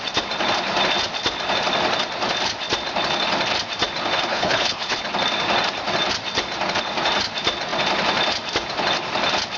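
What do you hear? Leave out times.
Antique hopper-cooled stationary engine with twin flywheels running, with a steady mechanical clatter.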